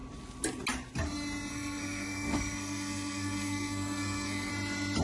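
Ravaglioli tractor tyre changer starting up: a few sharp clicks about a second in, then its motor runs with a steady hum while the chuck's clamp arms move, with an occasional knock.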